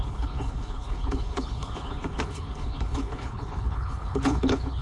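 Hard plastic clicks and knocks as the vacuum tube is worked onto an Echo ES-250 blower-vacuum, with a louder double knock about four and a half seconds in, over a steady low rumble.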